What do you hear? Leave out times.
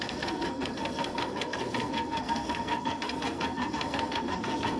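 Inch-and-a-half scale, coal-fired live steam 2-8-0 locomotive, a model of a Long Island H-10, running under steam with a rapid, even beat, heard from close on board.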